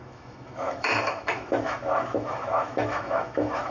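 Wooden spatula scraping and knocking against a pot while stirring a thick tomato gravy, in irregular strokes of about two a second, starting about a second in.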